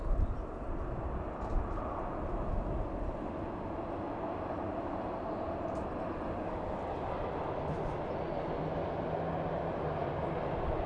train crossing street & railway bridge, bullay/alf - Alf, train crossing bridge
mosel bridge, bullay/alf. this is a two level bridge: street level for car traffic, upper lever for railway traffic. recorded may 31, 2008 - project: "hasenbrot - a private sound diary"
Germany